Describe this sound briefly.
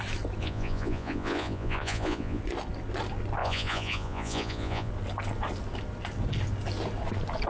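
Close-miked eating: bites and chewing of sauce-glazed rolled meat.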